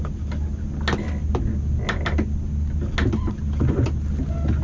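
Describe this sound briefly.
Fishing boat's engine running with a steady low drone, with irregular sharp clicks and knocks over it.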